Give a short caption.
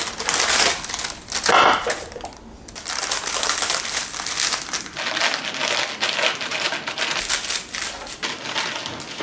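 Baking parchment rustling and crinkling as it is handled and peeled off a freshly baked sponge cake sheet, in irregular spells with short pauses.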